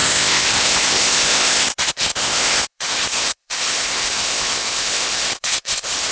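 Static hiss, like a white-noise video-effect sound, cut by short sudden dropouts into silence about eight times.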